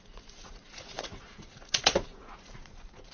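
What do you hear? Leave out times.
Trading card packaging being torn open and crinkled by hand: irregular tearing and crackling of wrapper.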